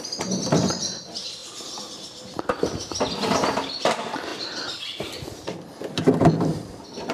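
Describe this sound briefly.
Small birds chirping and singing, with intermittent knocks and clunks of parts being handled.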